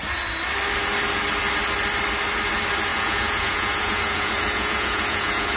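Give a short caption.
DeWalt cordless drill pre-drilling holes through reclaimed wood.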